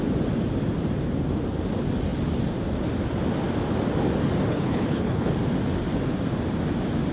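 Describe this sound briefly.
Sea waves washing up a sandy beach, with wind on the microphone.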